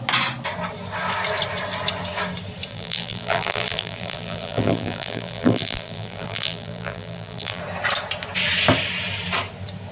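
Fennel seeds crackling in hot oil in a nonstick frying pan: scattered sharp pops and clicks, a couple of them louder, with brief bursts of sizzle, over a low steady hum.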